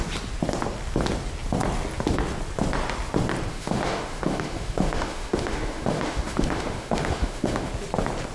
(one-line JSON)
{"title": "Ecole d'Art de Saint-Nazaire, France - Intercours", "date": "2015-11-09 19:00:00", "description": "Prise sonore d'un élève marchant d'un cours à un autre à l'Ecole d'Art", "latitude": "47.27", "longitude": "-2.21", "altitude": "13", "timezone": "Europe/Paris"}